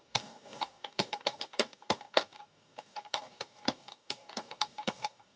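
Hand brayer rolling back and forth over tacky gesso and acrylic paint on card, giving an irregular run of sharp, crackly clicks as the roller lifts off the wet paint.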